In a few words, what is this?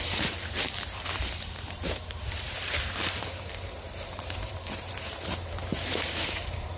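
footsteps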